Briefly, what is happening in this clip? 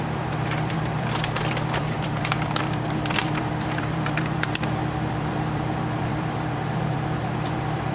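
A steady mechanical hum throughout.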